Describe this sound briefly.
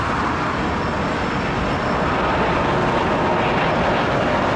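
Airbus A330-300 airliner on approach to land: steady rushing jet-engine noise that grows louder.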